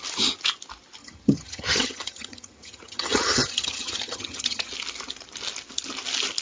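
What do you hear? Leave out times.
Close-up eating sounds: a burrito and tortilla chips being chewed and crunched, as a rapid, uneven run of crackles, with crinkling of a plastic glove and the paper wrapper.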